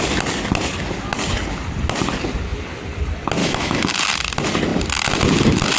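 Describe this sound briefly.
Fireworks display: a rapid, irregular string of shell launches and aerial bursts, bang after bang.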